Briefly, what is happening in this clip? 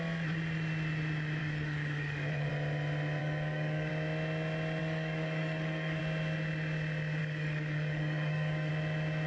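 Yamaha YZF-R6 sport bike's inline-four engine running at road speed, its pitch climbing several times under throttle and dropping back at each gear change, with steadier stretches in between, over rushing wind noise.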